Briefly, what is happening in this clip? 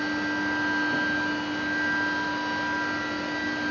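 Long-bar induction hardening and tempering line running: a steady high-pitched whine of several tones over constant machine noise.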